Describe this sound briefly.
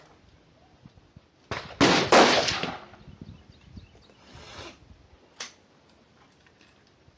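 Rifle shots from the firing line.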